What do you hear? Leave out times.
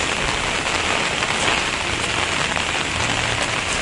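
Steady rainfall on a wet concrete rooftop, a constant hiss with scattered faint ticks of single drops.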